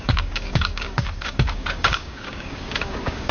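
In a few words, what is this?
shovel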